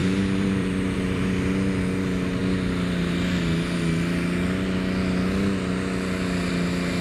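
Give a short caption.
Hot farm diesel pulling tractors running flat out under load as they drag the pulling sled, a steady high engine note.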